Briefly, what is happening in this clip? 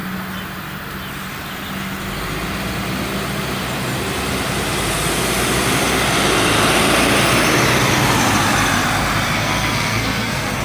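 Road traffic: a heavy truck's engine running with a steady low hum while other vehicles pass.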